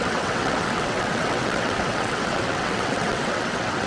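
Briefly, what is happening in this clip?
Mountain stream water rushing steadily, an even, unbroken sound of flowing water.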